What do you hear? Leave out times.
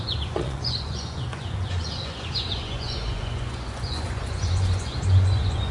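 American robin pecking and fluttering against a car windshield at its own reflection: irregular sharp taps on the glass. Birds chirp throughout.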